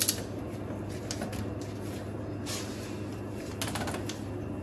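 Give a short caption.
Scattered small clicks, taps and rattles of hands and a tool working on the metal gimbal housing while a rubber shift-cable bellows is seated, over a steady low hum.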